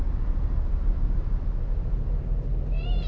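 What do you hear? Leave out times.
Steady low outdoor rumble.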